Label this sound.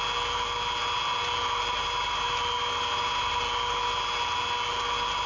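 milling machine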